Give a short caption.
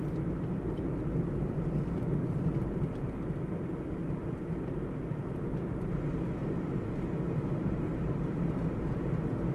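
Steady low drone of a moving car heard from inside the cabin: engine and tyres running on asphalt, holding an even level throughout.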